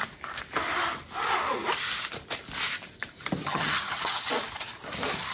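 A diamond painting canvas and its clear plastic cover film being handled and smoothed by hand, rustling and crinkling irregularly.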